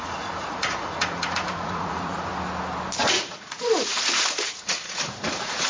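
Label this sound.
person falling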